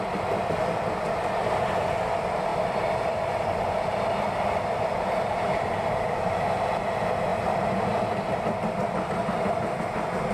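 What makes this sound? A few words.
freight train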